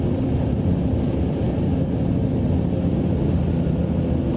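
Ikarus C42 microlight's engine and propeller droning steadily in cruise, heard muffled through the headset intercom feed.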